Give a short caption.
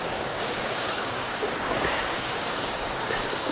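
Water gushing from a drainage outfall pipe into a canal: a steady, unbroken rushing noise.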